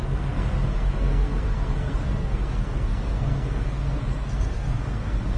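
City ambience: a steady low rumble of urban traffic, with a few faint high chirps about four and a half seconds in.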